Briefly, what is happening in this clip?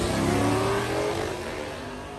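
Racing vehicle's engine at full throttle, revving up in pitch as it pulls away, growing steadily fainter with distance.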